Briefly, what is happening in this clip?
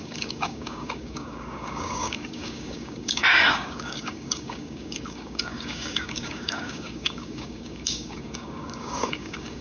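A person eating instant cup noodles close to the microphone: steady soft chewing and mouth noises, broken by about five short, louder noises spread through.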